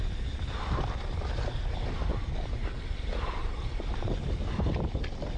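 Wind buffeting the microphone, with the rattle and clatter of a hardtail mountain bike riding over a rough, rooty trail.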